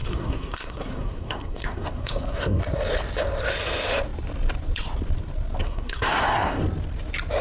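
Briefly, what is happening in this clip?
Close-miked eating: chewing with many wet mouth clicks, and a few louder crunchy bites.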